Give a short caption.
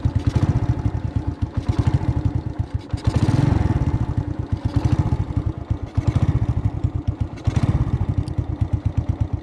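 A vehicle's engine running while driving, with a fast, even pulsing and a faint recurring clatter.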